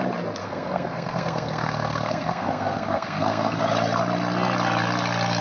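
UAZ off-roader's engine pulling under load as it wades through deep muddy swamp water, with water churning and sloshing around the wheels. The engine note eases off briefly about halfway, then comes back and climbs slightly in pitch.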